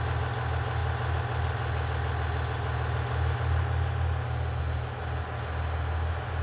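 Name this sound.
train engine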